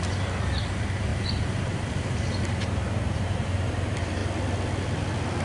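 Steady low hum and rumble of outdoor background noise, with a few faint short high chirps.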